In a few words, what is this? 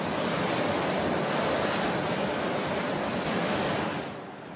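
steam vent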